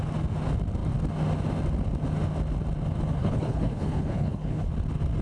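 Kawasaki ZX-10R's inline-four engine cruising at a steady 5,000 rpm at freeway speed, a constant hum under loud wind rush on the microphone.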